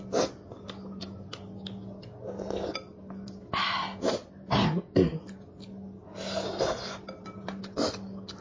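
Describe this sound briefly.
Close-miked eating sounds of very spicy noodles: several short slurps and mouth noises, with light clicks of wooden chopsticks and a spoon against a glass bowl.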